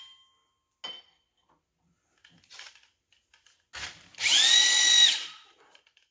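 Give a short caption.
Small corded angle grinder switched on for three short runs, the last the longest. Each run is a high whine that spins up and winds down, as the edges of connecting rods are chamfered. A few sharp clanks of metal parts and tools come between the runs.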